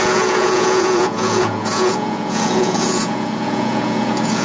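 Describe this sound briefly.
Wood lathe spinning a cherry-wood dagger handle blank while a hand-held turning tool cuts into it: a steady motor hum under a scraping, shaving sound of the tool on the wood. The cutting comes in passes, broken by several short breaks where the tool comes off the work.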